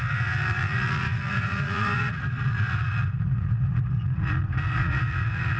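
Saturn S-Series four-cylinder race car's engine heard from inside the cockpit, pulling with its pitch climbing for about three seconds, easing off about three seconds in and coming back on a second or so later.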